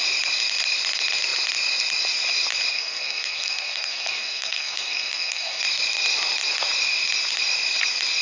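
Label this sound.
campfire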